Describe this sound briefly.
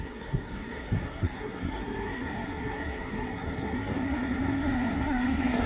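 Electric rack-and-adhesion locomotive of the Matterhorn Gotthard Bahn (HGe 4/4 II) hauling its coaches past.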